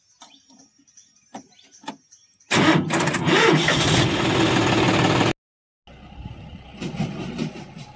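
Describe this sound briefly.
John Deere tractor's diesel engine.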